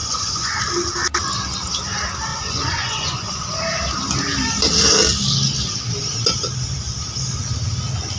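Mustard oil sizzling in a large iron karahi as a piece of roti fries in it, a step that takes the raw edge off the oil. Two sharp clicks come about four and a half and six and a half seconds in.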